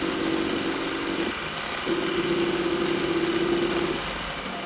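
Milling machine spindle running a three-flute countersink bit that is chamfering the edge of a large hole in an aluminium bar. It makes a steady hum over cutting noise, which breaks off briefly about one and a half seconds in, then resumes.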